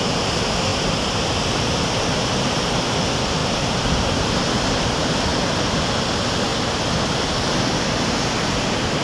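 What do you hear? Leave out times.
Muddy river in flood rushing past in a continuous torrent, a steady, even rushing noise.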